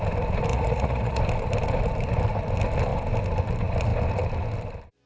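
Gravel bike descending fast over washboard corrugations and loose gravel, with the tyres crunching and the bike and its camera mount rattling continuously over a low rumble. The sound cuts off suddenly near the end.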